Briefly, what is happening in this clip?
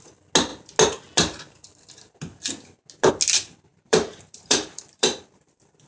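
Hatchet chopping a silver birch ladle blank on a chopping stump, knocking down the sides.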